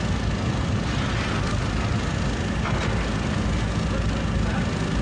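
Construction machinery engines, an excavator's among them, running steadily, with a few metallic clanks, the clearest one about two and a half seconds in.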